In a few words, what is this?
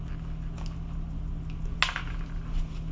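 hand handling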